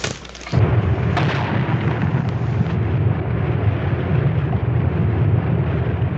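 Depth charges going off at sea: a sudden blast about half a second in, then a long, heavy low rumble with a few sharper strikes, and another loud burst near the end.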